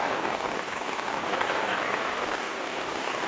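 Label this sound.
wind noise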